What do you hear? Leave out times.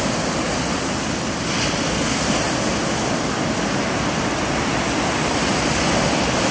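Ocean surf breaking and washing up a sandy beach, a continuous rush that swells gently as waves come in, with some wind buffeting the microphone.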